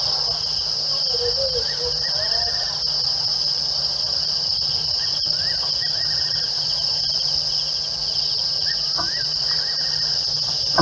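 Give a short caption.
Steady high-pitched night chorus of crickets and other insects.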